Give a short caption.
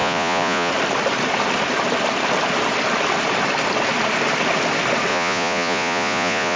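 Mountain stream water splashing and rushing over rocks in a small cascade.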